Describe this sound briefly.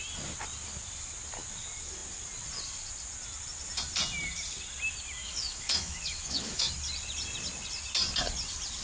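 Steady high insect drone with scattered bird chirps, and a series of sharp rips as cattle tear grass while grazing.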